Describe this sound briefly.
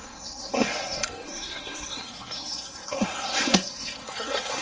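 Small birds singing in quick, repeated high trills over outdoor background noise.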